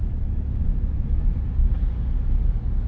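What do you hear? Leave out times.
Car driving along a road: a steady low rumble of engine and tyres.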